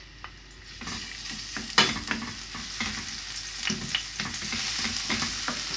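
Minced garlic sizzling in hot oil in a stainless steel pot, stirred and scraped with a wooden spoon. A few light knocks of the spoon come first, and the sizzle starts about a second in, growing louder.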